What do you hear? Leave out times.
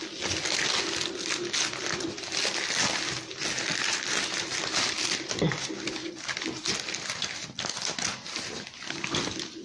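Gift wrapping crinkling and rustling as a present is unwrapped by hand, with sharp crackles and some tearing.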